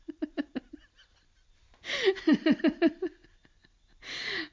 Recording a woman's laughter by telling a joke. Recorded on a Tascam dr-40 Recorder.